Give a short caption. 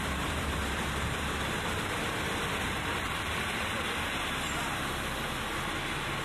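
Street ambience with a motor vehicle passing on the road.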